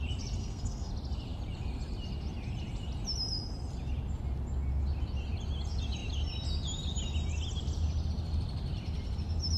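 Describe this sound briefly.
Birds singing.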